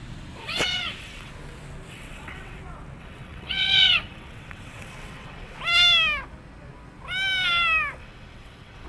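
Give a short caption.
Kitten meowing.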